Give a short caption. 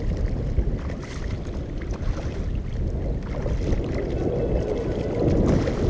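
Choppy shallow water lapping and sloshing close by, with wind buffeting the microphone as a steady low rumble.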